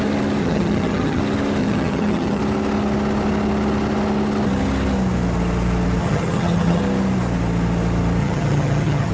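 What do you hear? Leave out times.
A tour boat's motor running steadily under way, heard from on board.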